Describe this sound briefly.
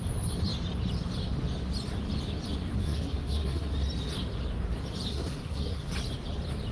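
Small birds chirping over and over in the trees, many short calls overlapping, above a steady low rumble.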